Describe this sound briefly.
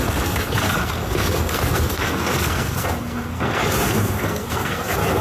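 Volvo hydraulic excavator's diesel engine working under load, with the irregular crunch and clatter of wood and debris as the bucket tears into a house.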